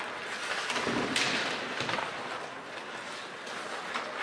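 Ice hockey play in an arena: skates scraping on the ice and sticks clattering, with a thump a little over a second in.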